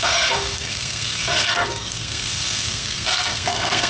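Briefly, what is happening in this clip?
Stir-fried noodles and vegetables sizzling on a Blackstone flat-top griddle.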